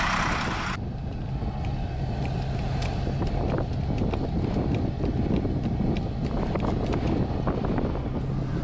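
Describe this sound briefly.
Steady running of a backhoe-trencher's engine, a low hum, with strong wind buffeting the microphone.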